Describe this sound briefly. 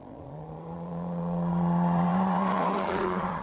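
Citroën C4 VTS coupé with its 2.0-litre four-cylinder petrol engine and stock exhaust driving past under acceleration.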